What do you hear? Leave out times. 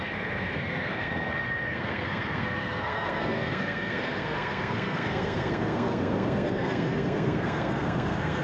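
Airbus A320's twin IAE V2500 turbofans at takeoff thrust through the takeoff roll and climb-out.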